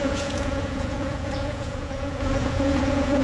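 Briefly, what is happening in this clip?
Wild honey bee colony buzzing steadily as its nest in the earth is dug open, a constant hum with a few louder scrapes and knocks from the blade in the soil now and then.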